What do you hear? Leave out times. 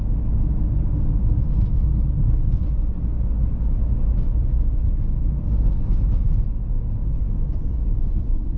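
Steady low rumble of a car driving on an asphalt road: tyre and engine noise heard from inside the moving car.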